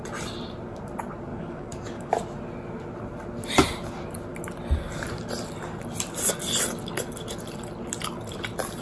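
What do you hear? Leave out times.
A person chewing and eating instant noodles, with scattered small clicks and taps from handling a cup and utensil.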